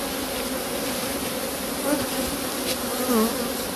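Honeybees buzzing around an open hive: a steady hum, with single bees passing close and their pitch bending about two seconds in and again a little after three seconds.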